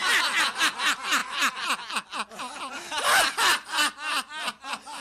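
Men laughing loudly together, a fast run of ha-ha-ha pulses, about four or five a second.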